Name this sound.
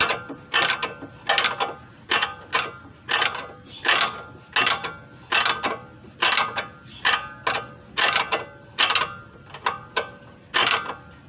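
ratchet wrench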